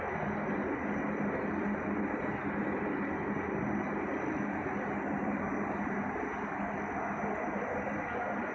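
Pet food production line machinery running: a steady, even mechanical din with a low hum and a faint high whine.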